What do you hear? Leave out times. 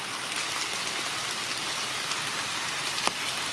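Steady rain on forest leaves: an even hiss with many scattered sharp drip ticks.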